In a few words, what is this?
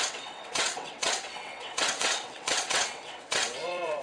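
airsoft gun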